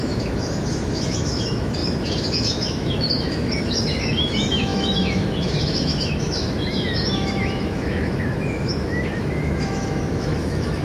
Soundscapes > Urban
BELLLrg Sunday Bells June GILLE GRAZ ReynoldsType4 Binaural 48-24
city, binaural, spatial, Ambisonics, bell, church